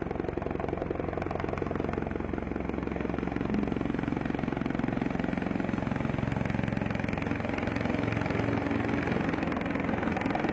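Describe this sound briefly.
Helicopter coming in to land close by: loud, steady rapid rotor chop with a thin high whine.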